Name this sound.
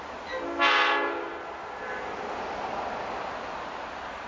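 train horn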